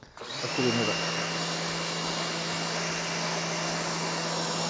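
Electric pressure washer triggered about half a second in: the motor comes up to speed with a brief rising whine, then runs with a steady hum. A 40-degree nozzle hisses as its water spray hits rubber car floor mats on concrete.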